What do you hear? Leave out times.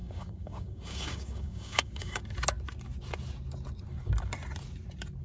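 Tarot cards being handled and drawn from the deck: irregular small snaps and clicks of card against card, with short scraping rustles, over a low steady hum.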